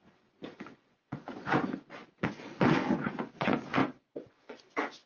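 Large cardboard product box being handled and turned over on a tabletop: a run of scraping, rubbing and knocking sounds that stops shortly before the end.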